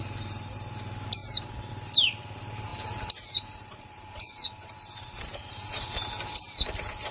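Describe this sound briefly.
Caged white-eyes calling.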